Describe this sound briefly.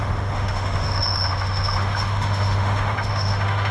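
Diesel engine of heavy earthmoving machinery running steadily.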